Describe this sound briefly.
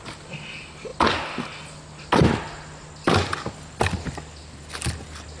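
Axe splitting log rounds.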